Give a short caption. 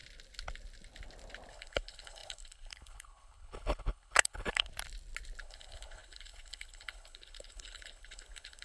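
Underwater ambience: a steady crackle of fine clicks over a muffled low rumble.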